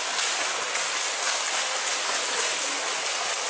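Swimmers' arm strokes and kicks splashing in a swimming pool: a steady, irregular splashing of water.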